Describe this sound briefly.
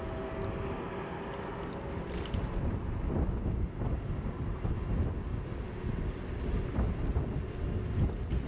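Inokim Quick 4 electric scooter riding at about 22–25 km/h: wind rushing over the handlebar-mounted action camera and tyres rolling on pavement.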